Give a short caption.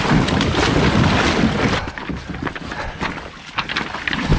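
Kayak hulls dragged over a pebble beach and pushed into the shallows: scraping and grinding on stones, feet crunching on pebbles and water splashing, with many small knocks throughout.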